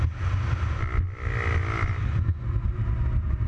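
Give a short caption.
Honda CRF70's small single-cylinder four-stroke engine revving up and dropping back again and again as the bike rides along.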